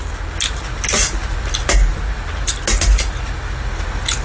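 Metal chopsticks clicking against each other and against a stainless steel bowl while picking up dressed spinach leaves: scattered, irregular sharp clicks.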